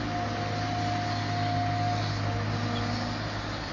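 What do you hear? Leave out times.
A vehicle engine running steadily.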